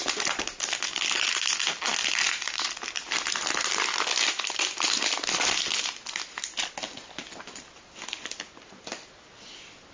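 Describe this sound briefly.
Foil wrapper of a counterfeit Pokémon card booster pack crinkling and tearing as it is ripped open and handled.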